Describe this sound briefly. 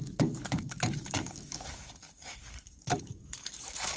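Ice scraper chipping freezing-spray ice off an aluminum boat's gunwale.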